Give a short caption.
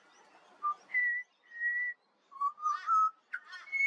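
Juvenile pied butcherbird singing: a steady run of short, clear whistled notes, some held and some sliding up or down, with short gaps between them.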